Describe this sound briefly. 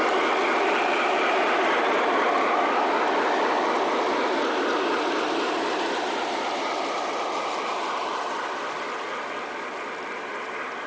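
Aristo-Craft Pacific model steam locomotive running on garden railway track: steady mechanical clatter from its wheels and gearing, mixed with the simulated steam sounds of its QSI sound system.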